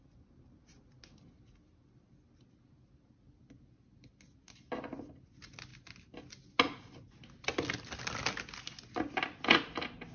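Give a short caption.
A deck of cards being handled and shuffled by hand: scattered clicks and taps.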